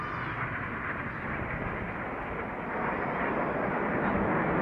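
Jet aircraft flying past in formation: a rushing jet noise that grows louder about three seconds in.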